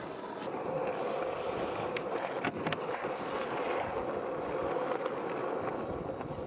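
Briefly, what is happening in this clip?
Skateboard wheels rolling loud and gritty over rough, cracked concrete, broken by sharp clacks of boards popping and landing flip tricks.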